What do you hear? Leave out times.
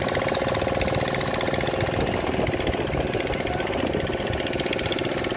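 Engine of a wooden passenger boat running steadily under way with a chugging drone.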